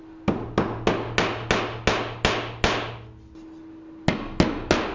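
Claw hammer tapping brass screw inserts into drilled recesses in an oak board: a run of sharp strikes about three a second, a pause, then a second run near the end.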